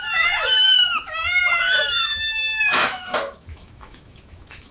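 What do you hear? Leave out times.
Kittens meowing.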